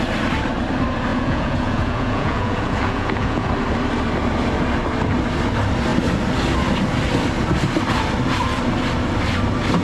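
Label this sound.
SUV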